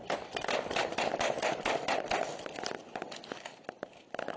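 Small-arms gunfire in a firefight: many rapid, overlapping shots for about three seconds, thinning to a few, then another quick burst near the end.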